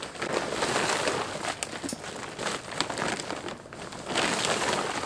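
Large plastic sack of soil rustling and crinkling as handfuls of dry mix are scooped out of it by hand, louder for a moment near the end.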